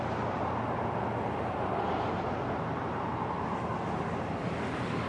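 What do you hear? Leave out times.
Lockheed C-130 Hercules turboprop transport landing and rolling out, its four propeller engines giving a steady distant rumble that swells and eases several times.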